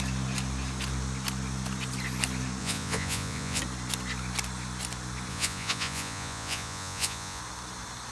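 A steady low motor hum, fading away over the last couple of seconds, with scattered sharp clicks over it.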